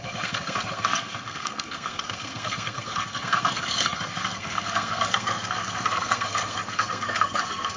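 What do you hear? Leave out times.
Scale-model Case steam traction engine running under way, a steady fast stream of exhaust beats with mechanical clatter.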